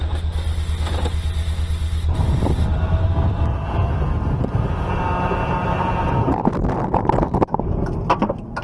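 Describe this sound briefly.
A Land Rover SUV driven at speed along a test track, heard from inside the cabin: steady, loud road and wind noise.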